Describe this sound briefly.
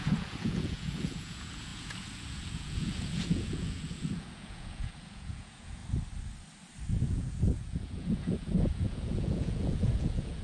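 Wind buffeting the microphone in uneven gusts.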